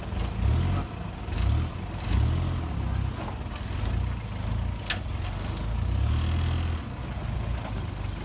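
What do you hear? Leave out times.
Kia Sportage's engine heard from inside the cabin, labouring off-road with the throttle swelling and easing in uneven surges.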